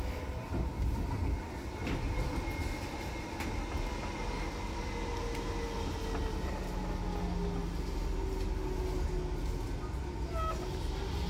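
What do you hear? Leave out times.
Interior sound of a Frankfurt R-type low-floor tram in motion: a steady rumble of wheels on rails under a constant tone. The traction motor whine sinks in pitch as the tram slows.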